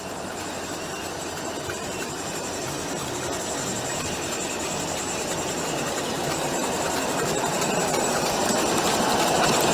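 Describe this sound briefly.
Live-steam G-scale locomotive, an Accucraft C-19, hauling a freight train: steady steam hiss and the rolling of the cars, growing louder as the train draws close and passes.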